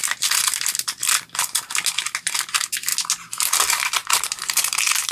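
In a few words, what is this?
foil wrapper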